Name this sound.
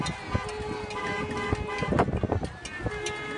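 car horn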